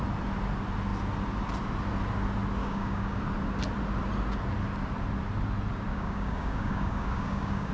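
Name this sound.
traffic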